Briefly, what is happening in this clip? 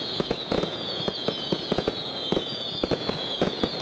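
Professional firework display: dense, continuous crackling and banging of bursting shells and cakes.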